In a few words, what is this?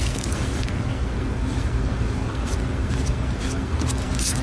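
pencil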